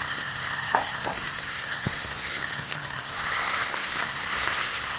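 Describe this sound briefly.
Raw potato cubes sizzling loudly in hot oil in a pan, with a few sharp clinks and scrapes of a slotted metal spatula against the pan.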